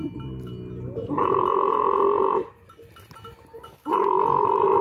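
Camel calling loudly twice, each call lasting about a second and starting and stopping abruptly, the first about one and a half seconds in and the second about four seconds in, with a low, quieter grumble between them.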